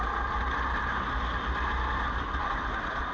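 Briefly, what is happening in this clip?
Go-kart engines, heard from the driver's own kart.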